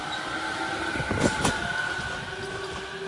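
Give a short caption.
JR Kyushu 815 series electric train accelerating away from the station: the whine of its electric traction motors rises in pitch, with sharp clacks of wheels over rail joints. The sound fades as the train pulls away.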